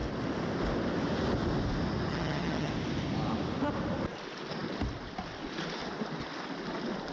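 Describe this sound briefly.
Whitewater rapids rushing loudly around a kayak, with the splashes of paddle strokes.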